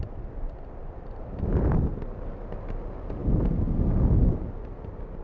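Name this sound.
wind noise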